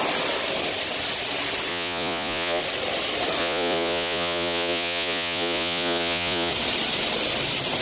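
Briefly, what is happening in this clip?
High-pressure spray wand at a self-service car wash hissing steadily as its jet of water spatters on a car's body and the wet concrete floor.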